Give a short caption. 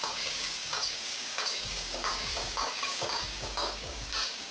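Diced sausage sizzling in hot oil in a wok, with a metal ladle repeatedly scraping and knocking against the wok as the food is stir-fried.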